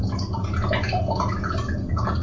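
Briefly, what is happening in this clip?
Water dripping without stopping in a small room: many quick, irregular drips over a steady low hum.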